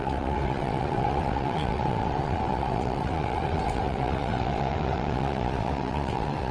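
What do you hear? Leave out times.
Kaohsiung MRT Red Line metro train running between stations, heard inside the passenger car: a steady, even running noise.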